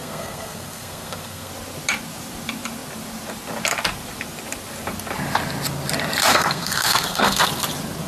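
Hands fitting a pleated blind to a window frame: scattered clicks of its plastic clips and handling, getting busier after about five seconds, then a loud rustle near the end.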